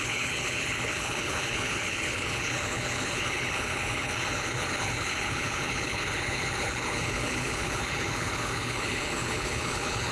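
TIG welding arc running steadily during a hot pass on a steel pipe joint, a constant hiss with a faint steady hum.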